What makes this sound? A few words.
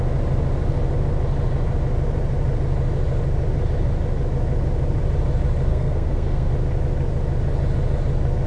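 background rumble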